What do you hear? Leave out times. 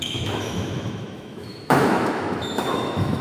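Badminton rally.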